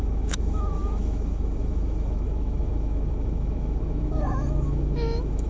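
Steady low road rumble inside a moving car, with a sharp click about half a second in and a short meow from the cat in its carrier near the end.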